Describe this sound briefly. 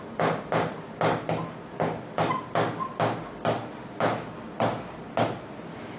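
Pen tip tapping and knocking against the hard surface of an interactive whiteboard screen while handwriting.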